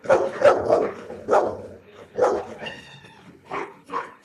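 A large black dog barking: two quick barks, then two single barks about a second apart, then two quieter barks near the end.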